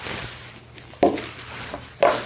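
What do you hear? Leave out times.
Wooden chess pieces set down on a board as moves are played out.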